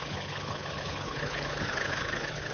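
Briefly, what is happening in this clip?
Diesel engine of a Fendt 514 tractor idling steadily.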